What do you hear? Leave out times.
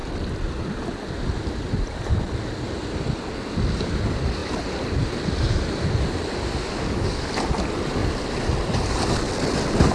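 Rushing river rapids and water slapping against a plastic kayak hull, with wind buffeting the camera microphone in low rumbles.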